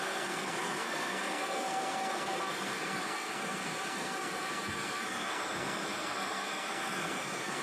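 Handheld hair dryer running steadily on wet hair: a loud, even rush of air with a faint motor whine in it.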